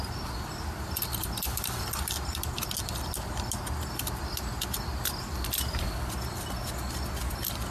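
Scattered small metallic clicks and taps of a screw being driven by hand into a light-fixture mounting bracket, one sharper click about one and a half seconds in, over a steady low rumble.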